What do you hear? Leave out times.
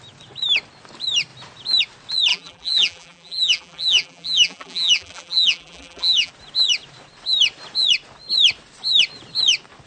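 Several dogs whining and barking in short yips while begging for food.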